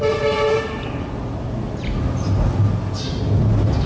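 A horn sounds once, a steady pitched toot lasting just under a second, over a continuous low background rumble.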